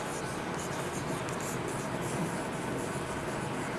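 Chalk faintly scratching and tapping on a blackboard as a word is written out by hand, in short irregular strokes.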